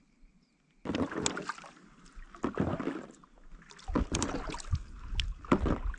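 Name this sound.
canoe paddling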